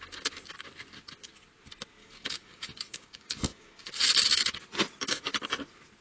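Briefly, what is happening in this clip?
Fingers handling the threaded depth-stop bolt and nut on a 3D-printed plastic router base: a run of small clicks and scratches.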